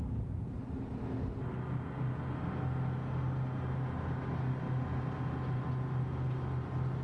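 Engines of a fast passenger boat running steadily at cruising speed. The rush of wind and wake drops away about one and a half seconds in, leaving a steady low engine drone heard from inside the cabin.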